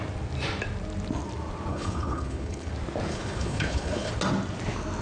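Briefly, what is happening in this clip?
Metal and wooden spoons scooping cooked rice pilaf out of a stainless-steel pot onto a ceramic plate, with soft scraping and a few sharp clinks of the utensils against the pot and plate.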